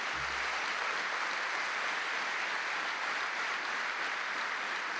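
Large audience applauding, a dense, steady clapping that swells up and holds at an even level.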